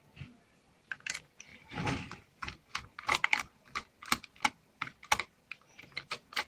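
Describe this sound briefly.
Irregular clicks, taps and short rustles of hands handling a plastic switchboard and its wiring, like the sound of typing.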